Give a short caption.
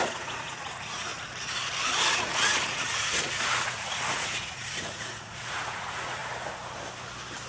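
Radio-controlled mega truck driving hard over a dirt track, its motor and drivetrain noise rising and falling with the throttle.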